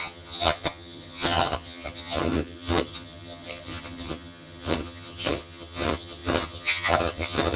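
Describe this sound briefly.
Clear ice being bitten and chewed close to the microphone: a dense, continuous run of sharp crunches and cracks.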